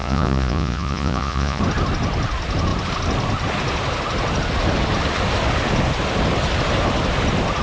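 Waves washing and splashing over the jetty's rocks, with wind buffeting the microphone.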